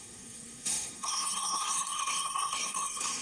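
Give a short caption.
Metal sheep bells shaken and clanking against each other, their clappers rattling.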